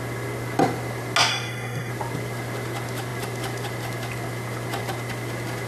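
Two sharp clicks about half a second apart, the second louder, then a few faint light ticks, as a paintbrush works oil paint on a wooden palette. A low steady hum runs underneath.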